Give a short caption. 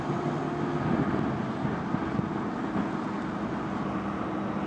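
Highway traffic noise: a steady rush of passing vehicles.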